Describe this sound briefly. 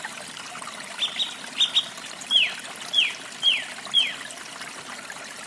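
Steady trickling of running water.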